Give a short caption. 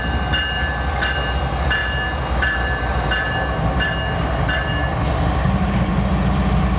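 A double-stack intermodal freight train rumbling past.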